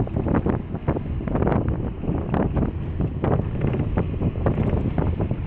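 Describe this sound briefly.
A bus running along a rough road, heard from inside the cabin: a steady engine and road rumble with frequent short knocks and rattles as the bus jolts.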